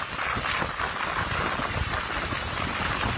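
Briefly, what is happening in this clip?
Tropical-storm wind and heavy rain.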